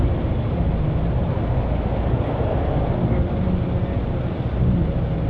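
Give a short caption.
Road traffic heard while stopped in a city lane: a steady rumble of engines.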